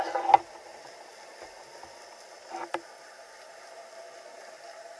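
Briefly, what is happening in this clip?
Underwater water noise.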